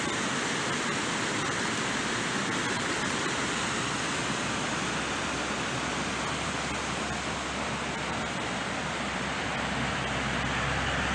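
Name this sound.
car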